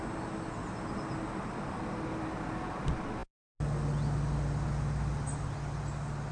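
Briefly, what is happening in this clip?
Outdoor ambience.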